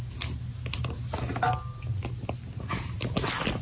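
Handling noise as a small camera tripod is picked up and moved: faint scattered clicks and rubbing over a low steady hum.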